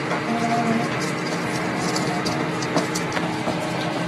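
Dogs moving about on a hardwood floor, their claws making light scattered clicks, with a short, low, steady-pitched vocalization from one of the dogs about half a second in.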